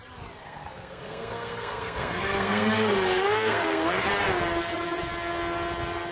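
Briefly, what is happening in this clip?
Motor and contra-rotating propellers of an NPM Fury 3D RC aerobatic model plane flying overhead: a whine that grows louder, swoops up and down in pitch several times as the plane passes close and manoeuvres.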